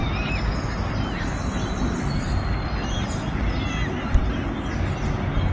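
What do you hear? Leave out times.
Mallard ducks quacking, with small songbirds chirping throughout over a steady background hum.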